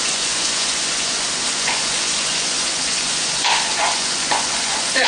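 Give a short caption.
Ground beef and corn frying in a skillet over a gas burner: a steady sizzle.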